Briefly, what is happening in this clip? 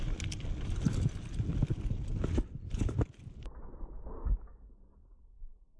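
Mountain bike descending a loose gravel road at speed: tyres crunching over stones and the bike rattling over bumps, with wind rumbling on the camera microphone.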